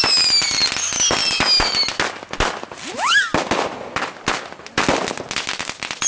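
Firecrackers going off on the ground: a dense run of sharp bangs and crackles, with whistling fireworks whose whistles fall in pitch over about a second each, at the start, about a second in, and near the end. A short rising whistle comes midway.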